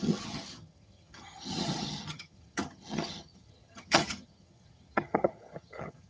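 Handling noise on the plastic casing of an Aiwa mini hi-fi system: scattered sharp clicks and knocks, the sharpest about three and a half seconds in and a quick run of clicks a little after, with a brief rustling scrape around one and a half seconds in.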